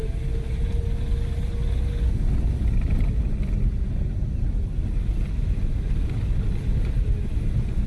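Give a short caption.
Car engine and road rumble heard from inside the cabin while driving.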